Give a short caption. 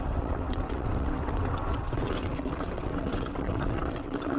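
Mountain bike riding fast down a rocky dirt trail: tyres rolling over dirt and loose stones, with frequent sharp clicks and knocks from the bike rattling over bumps.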